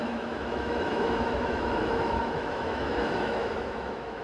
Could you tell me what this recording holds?
Soundscapes > Urban
Tram passing Recording 34
Tram, Rail, Train